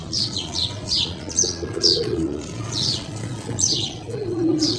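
Small birds chirping over and over, short high chirps about twice a second, with a pigeon cooing low twice, once about one and a half seconds in and once near the end.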